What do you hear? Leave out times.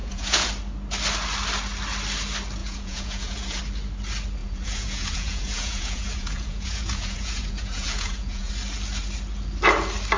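A thin plastic bag rustling and crinkling as it is shaken and squeezed, with dry quail feed crumbles pouring out onto an aluminium tray.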